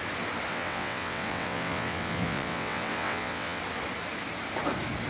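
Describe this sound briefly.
Heavy rain pouring down steadily in a thunderstorm.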